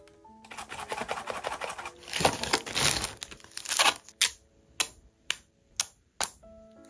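A clear plastic sticker sheet crinkling as holographic stickers are peeled off it, then about six sharp clicks of tweezers tapping on a hard plastic jewellery case as a sticker is set in place.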